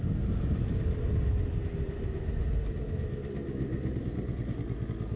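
50cc scooter engine running under a heavy low rumble of wind and road noise on the helmet-level microphone, slowly getting quieter.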